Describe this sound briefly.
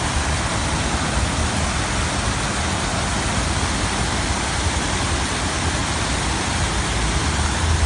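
Many fountain jets spraying and splashing down into a pool: a steady, even rush of falling water.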